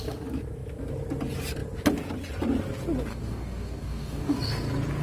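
A few light clinks of a wire noodle strainer and chopsticks against the pot and bowl at a noodle cart, the clearest about one and a half seconds in, over a low steady rumble.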